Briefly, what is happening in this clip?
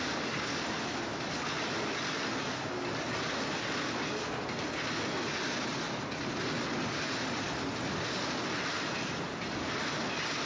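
Autorack freight cars rolling past at track speed: steady loud rumble and clatter of steel wheels on rail.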